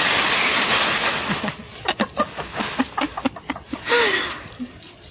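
Dry fallen leaves rustling as they are pushed into a pile, then crackling in a run of short, sharp crunches. A brief call rises and falls about three and a half seconds in.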